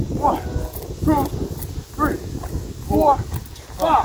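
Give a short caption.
Indistinct voices of several people talking during group exercise, over a low steady rumble.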